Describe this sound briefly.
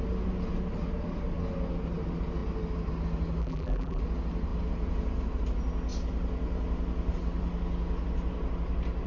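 Scania N230UD double-decker bus's five-cylinder diesel engine running on the road, its pitch rising and falling several times as it accelerates and changes gear.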